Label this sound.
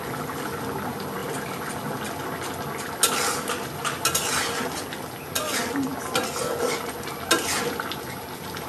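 stirring spatula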